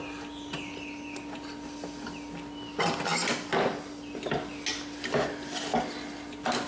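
Metal clunks and scrapes of a Kawasaki engine being shifted and pried on the mower's metal deck to line its crankshaft spline up with the drive pulley. A string of knocks starts about three seconds in, over a steady hum.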